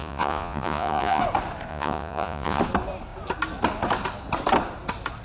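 Axes chopping into wood: many sharp strikes, several a second at an uneven pace.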